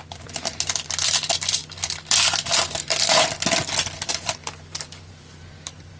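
Foil trading-card pack pulled from the box and torn open, its wrapper crackling and crinkling as the cards are worked out; the crinkling dies away about four seconds in.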